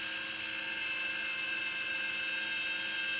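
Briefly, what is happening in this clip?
Electric door-opener motor, run through an H-bridge controller, pulling a plywood chicken-coop door up its track on a cord.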